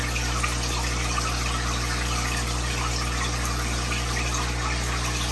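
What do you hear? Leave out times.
Aquarium pump running: a steady low motor hum under a constant trickle and splash of water.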